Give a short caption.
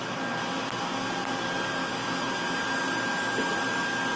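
Steady low hiss and hum of room noise with a faint high tone, broken by a few sharp clicks.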